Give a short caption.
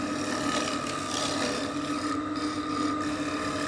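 Wood lathe running while a tool scrapes the spinning wood: a steady rasping over the motor's hum.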